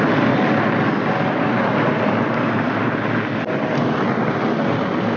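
Steady rushing of wind over the microphone with tyre noise from a fat bike's studded tyres rolling on a snowy road. A low engine hum cuts off abruptly just after the start.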